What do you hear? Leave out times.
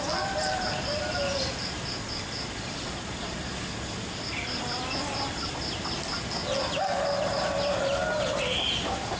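An insect's high, rapidly pulsing trill runs in long stretches with short breaks, while chickens call now and then.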